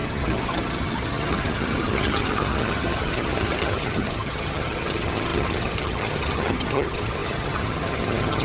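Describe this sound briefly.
A Honda 90 four-stroke outboard motor idling with a steady, even low hum.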